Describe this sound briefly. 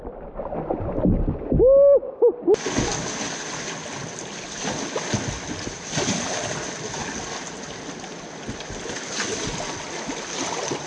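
River water splashing and gurgling around a whitewater kayak and its paddle strokes, heard close up from a camera mounted on the boat.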